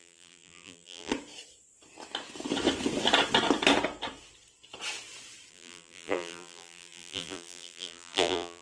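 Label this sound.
food mixing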